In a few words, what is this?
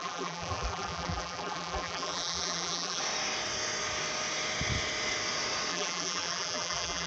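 hair dryer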